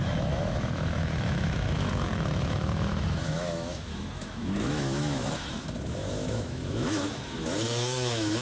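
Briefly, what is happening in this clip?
Enduro dirt bike engines revving hard on a steep climb.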